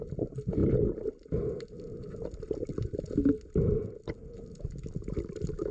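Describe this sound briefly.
Underwater sound through a camera housing.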